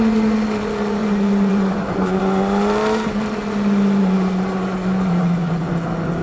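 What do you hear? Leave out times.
Yamaha R6 (RJ11) 600 cc inline-four engine running through an SC-Project aftermarket exhaust while being ridden at moderate revs. Its note rises and falls gently with the throttle.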